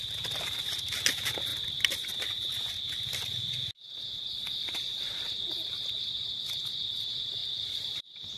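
A steady, high-pitched chorus of forest insects, held on one unbroken tone, with scattered small clicks and rustles in the leaf litter. The sound cuts out for an instant twice, about three and a half and eight seconds in.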